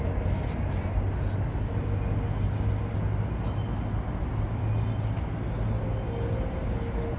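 Steady low rumble of vehicle noise, with no sudden events.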